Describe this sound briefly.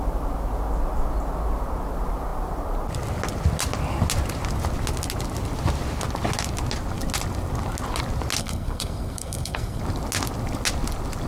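Wood campfire crackling.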